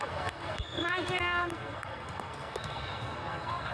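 Volleyballs smacking off hands and the hardwood court in a large, echoing hall, in sharp irregular hits over a steady din of voices. About a second in, a player's short high-pitched shout is the loudest sound.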